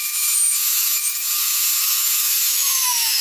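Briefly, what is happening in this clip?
High-speed electric spindle of a woodworking boring and routing machine running with a steady whine as its straight bit cuts slots into wooden blocks.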